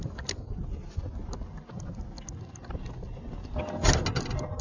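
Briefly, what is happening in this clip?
Clicks and knocks of fishing tackle being handled in a kayak, over a low rumble.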